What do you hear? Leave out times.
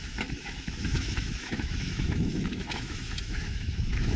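Mountain bike tyres crunching and rattling over a gravel and rock trail on a descent, with wind buffeting the microphone.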